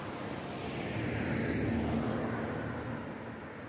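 A road vehicle passing by: a rush of tyre and engine noise that swells to a peak about two seconds in and fades away.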